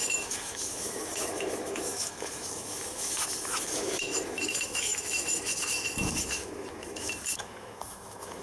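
Light metal clinks and scrapes as the steel shaft and a slack-fitting bush of a lathe live centre are handled, the loose bush sliding and knocking on the shaft. A sharper clink comes about four seconds in, with a faint ring of metal after some of the knocks.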